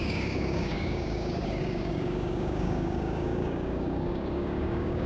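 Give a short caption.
Rental go-kart running continuously on track, heard loud and close from the driver's seat.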